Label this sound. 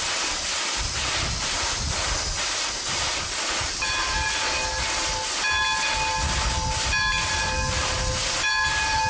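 steam locomotive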